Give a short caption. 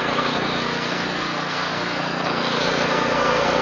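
Single-cylinder petrol engine of an Oka walk-behind tractor running with its air filter removed, its speed changing a few times with brief dips. It is being run to check why it stalled with black smoke.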